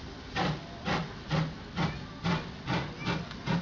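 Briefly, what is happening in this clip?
Steam locomotive pulling a passenger train away.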